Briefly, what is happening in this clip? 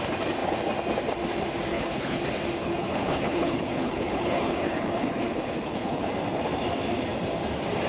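Freight train's tank cars and boxcars rolling past steadily, their steel wheels running on the rails, with a faint steady tone coming and going through the noise.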